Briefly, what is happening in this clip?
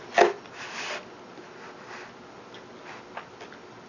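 Clear plastic clamshell food container being handled and set down on a table. A few sharp clicks and knocks come first.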